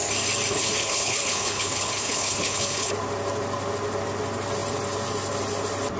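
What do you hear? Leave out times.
Lathe running with a carbide-insert tool cutting into a spinning workpiece: a dense, steady scraping under the motor's hum, with abrupt cuts between passes.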